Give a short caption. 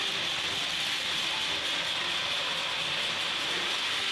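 Battery-powered Plarail toy trains (100 series Shinkansen models) running on plastic track: the steady, high-pitched whir of their small electric motors and gearing.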